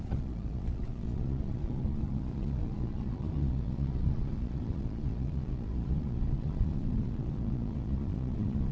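Steady cabin noise of a Tata Altroz driving through heavy rain on a wet highway: a low rumble of tyres and engine under an even hiss of rain and spray.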